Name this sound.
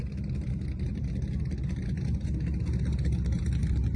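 car engine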